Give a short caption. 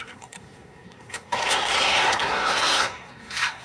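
Solar panel's aluminium frame handled on its aluminium mounting rails.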